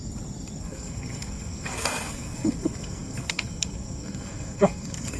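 Insects chirping steadily over outdoor background noise, with a brief rustle about one and a half seconds in and a few faint ticks.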